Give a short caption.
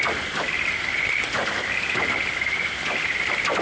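Rain falling on a tin roof: irregular taps of dripping drops, with some louder single drops standing out.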